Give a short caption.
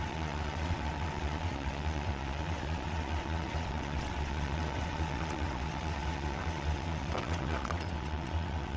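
Pickup truck engine idling steadily, with a few light clicks and rattles as a tie-down strap is fastened on the hood.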